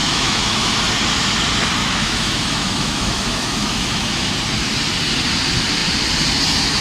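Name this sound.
wind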